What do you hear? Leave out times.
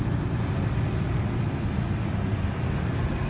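A vehicle engine idling: a steady low hum over a haze of outdoor noise.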